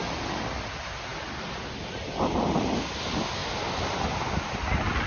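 Ocean surf breaking on a sandy beach, with wind buffeting the microphone. The surf grows louder about two and a half seconds in as a wave comes in.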